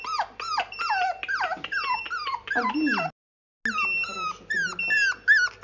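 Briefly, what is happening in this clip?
Poodle puppies whimpering and yipping.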